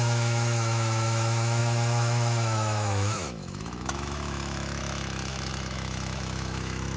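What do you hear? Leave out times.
Chainsaw running at full throttle and cutting through an ash log, its pitch sagging and recovering under load.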